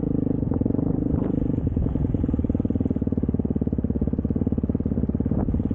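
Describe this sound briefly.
Dirt bike engine running steadily at low speed, with scattered knocks and rattles as the bike rolls over railway sleepers and ballast.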